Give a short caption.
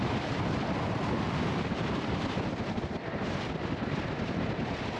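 Wind rushing steadily over a GoPro microphone that has no windscreen, on a motorcycle riding at highway speed. Beneath the wind is the road and engine noise of the 2021 Yamaha XSR 900.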